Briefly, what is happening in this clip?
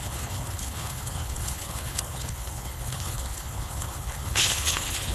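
Chicken wings sizzling over glowing charcoal on a kettle grill: a steady hiss dotted with small crackles and pops, over a low rumble.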